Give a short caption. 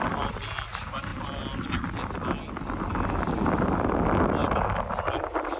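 A man and a woman talking over a steady rushing of wind on the microphone.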